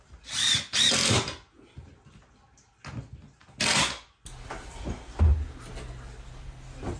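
Cordless drill driving screws through a wooden French cleat into the wall studs, in four short runs of about half a second each, the first two the loudest. A thump follows a little after the halfway point.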